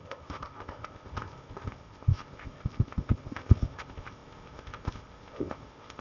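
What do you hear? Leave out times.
Hand and knuckles rubbing and pressing adhesive wood-grain wallpaper onto an old wooden cabinet, in several runs of quick soft knocks and scuffs over a low steady hum.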